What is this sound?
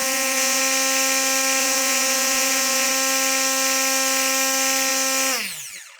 Sound effects > Objects / House appliances
blender motor mode 1
A blender spinning at the speed 1. Recorded with Zoom H6 and SGH-6 Shotgun mic capsule.
blender, blending, kitchen, motor